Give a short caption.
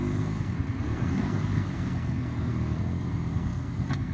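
ATV engines running under load as the quads churn through deep mud, the engine note rising and falling with the throttle.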